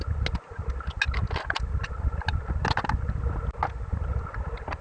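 Several sharp clicks and taps as plastic-bodied power transistors (2SC5200 and 2SA1943) are set down and pushed into place on an aluminium heat-sink strip, over a steady low rumble.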